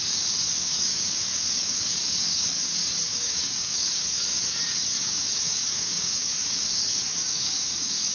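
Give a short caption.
A chorus of summer cicadas: a steady, high, unbroken hiss.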